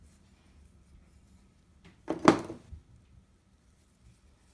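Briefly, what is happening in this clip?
Rusty metal saw-handle hardware (bolts, nuts and a handle bracket) being handled and set down on a workbench.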